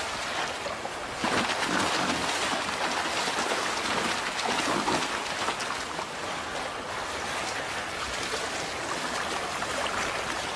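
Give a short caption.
Shallow river running over a stony bed.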